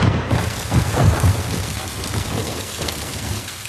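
A thunderclap's low rumble rolling and fading away over heavy rain, which keeps on as a steady hiss.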